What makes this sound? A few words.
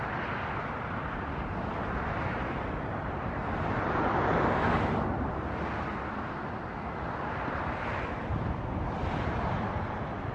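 ambient noise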